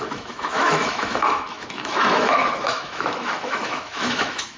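A black nylon camera bag being handled and opened inside a cardboard box: a run of short fabric rustles and scrapes against the cardboard.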